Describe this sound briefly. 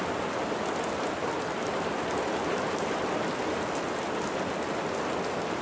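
Steady spring rain falling, an even hiss of rain with single drops ticking faintly now and then.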